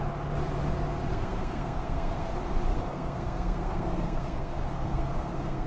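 Steady drone of engine and road noise inside the cab of a lifted Dodge Ram 2500 pickup as it drives.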